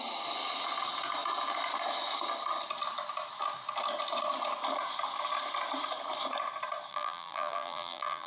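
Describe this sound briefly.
Coffee machine running, hissing with steam and bubbling water.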